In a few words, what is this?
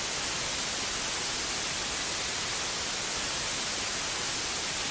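TV static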